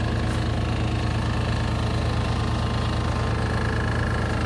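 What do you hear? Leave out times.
Small Yanmar tracked rice harvester-thresher running steadily at a constant engine speed while rice sheaves are fed through it for threshing.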